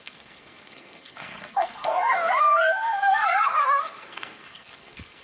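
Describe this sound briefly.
Grey wolves crying out in high, wavering whines and yelps while a pack jostles over one wolf pinned on its back in the snow. The cries come in bouts.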